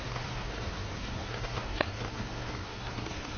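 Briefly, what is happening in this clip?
Steady hiss and low hum with scattered clicks and pops: the surface noise of an old film's soundtrack that carries no recorded sound.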